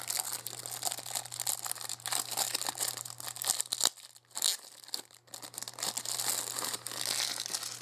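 Thin clear plastic bag crinkling as hands pull it off a plastic display stand, in a long run of crackles with a short lull about halfway through. Near the end there is a sharp click, over a steady low hum.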